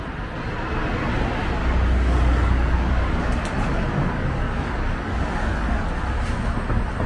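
Street traffic going by: a steady wash of vehicle noise, with a heavy low rumble swelling about one and a half seconds in as a large vehicle passes, and a couple of short clicks later on.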